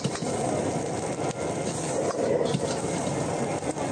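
Fried rice being stir-fried in a wok: a steel ladle scrapes and knocks against the wok over a steady roar of gas flame and sizzling. A short steady tone sounds near the end.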